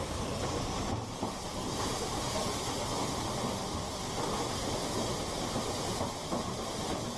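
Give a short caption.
Narrow-gauge steam locomotive and train running on 2 ft gauge track, a loud steady noise of wheels on rail with some steam hiss, partly inside a stone tunnel.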